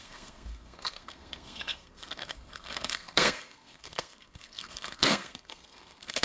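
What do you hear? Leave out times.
Plastic packing material being handled.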